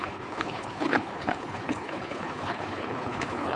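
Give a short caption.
Close-miked eating sounds: chewing and wet mouth clicks and smacks while eating papaya salad with rice noodles, scattered irregularly over a steady background hiss.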